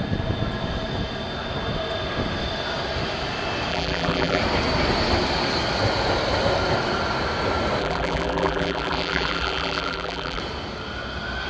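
Nottingham street tram passing close by, its rumble loudest about four and a half to six and a half seconds in, with high, steady wheel-squeal tones over it and one squeal rising in pitch near the end.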